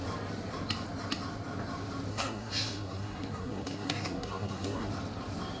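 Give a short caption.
Steel perforated ladle clinking and tapping against an iron kadai several times as batter is tapped through it into hot oil, over the sizzle of deep-frying and a steady low hum.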